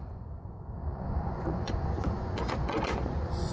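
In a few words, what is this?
hydraulic coupler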